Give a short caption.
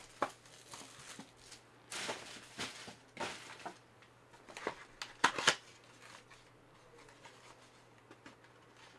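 Trading-card packs from a 2020-21 Panini Prizm Premier League mega box being opened by hand. The foil wrappers crinkle and tear in scattered rustles, with light clicks and taps as packs and cards are handled. A faint steady low hum runs underneath.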